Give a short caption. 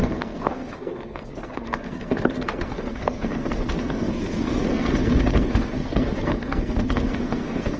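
Mountain bike riding fast down a dirt singletrack.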